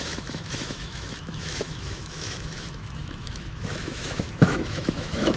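Plastic DVD and CD cases being handled and sorted, with small clicks and rustles and one sharper clack near the end, against faint background voices.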